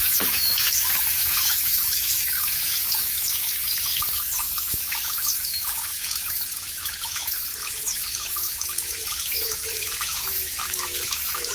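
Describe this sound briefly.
Small mountain stream trickling and dripping over rocks and a concrete weir, a steady light splash with scattered drips.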